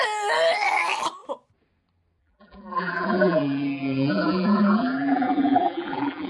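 A boy with a mouthful of foaming toothpaste lets out a loud, wavering open-mouthed cry. After a short pause he gives a long, deep, steady groan of about four seconds.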